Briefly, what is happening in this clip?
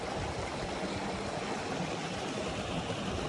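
Creek water running steadily, an even rushing hiss.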